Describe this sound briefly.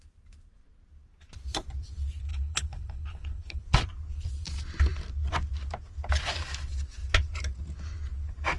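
A tin can being cut open with a blade: a run of sharp metal clicks and knocks, with scraping as the blade works around the lid, over a low steady rumble.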